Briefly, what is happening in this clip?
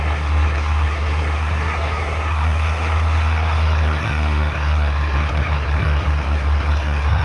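Farmtrac tractor's diesel engine working steadily under load as it hauls a full grain trolley over soft ploughed field, a deep steady drone with a strong low hum.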